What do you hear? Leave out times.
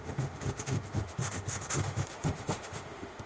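Hand-handling noise from taking apart a Nexus 7 tablet: irregular clicks, taps and scrapes of plastic and metal parts as the frame, flex cables and internal boards are pried and moved with fingers and a metal pry tool.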